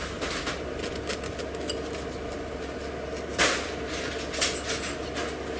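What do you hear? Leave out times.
Kitchen knife cutting through a baked chocolate cake and knocking against the plate beneath it.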